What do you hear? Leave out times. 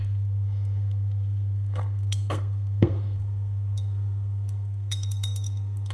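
A glass bottle handled at the stove: a few light clinks and taps.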